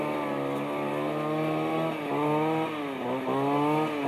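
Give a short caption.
Echo SRM-250si two-stroke string trimmer revving up and down as it cuts grass.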